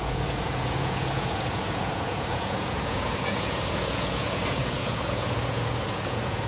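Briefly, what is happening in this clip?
Green-marinated chicken pieces deep-frying in a large pan of hot oil, with a steady, dense sizzle that builds a little as the pieces go in. A low, steady hum runs underneath.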